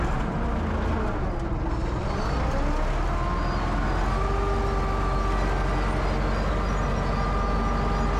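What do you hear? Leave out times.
U650 tractor's four-cylinder diesel engine running steadily under load.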